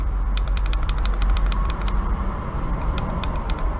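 Small plastic buttons on a Koopor Primus 300W vape mod clicking as the wattage is stepped up: a quick run of about a dozen clicks, then a few slower clicks near the end.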